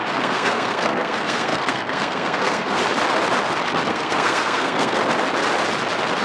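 Storm-force wind blowing hard against the microphone, a loud, steady rushing noise with rapid buffeting.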